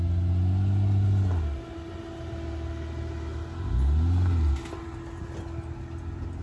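Honda Ridgeline's V6 engine revving under load in two surges, rising and easing off at the start and again about three and a half seconds in, with a steady higher hum underneath.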